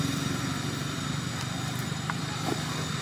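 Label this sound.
engine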